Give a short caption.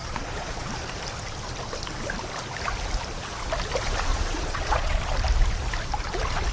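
Water trickling and gurgling steadily, with small splashes throughout, over a low rumble that swells and fades.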